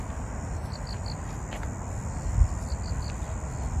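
Insects chirping in the grass: short chirps in groups of three or four about every two seconds over a steady high-pitched trill, faint, with a low rumble underneath and a brief thump about two and a half seconds in.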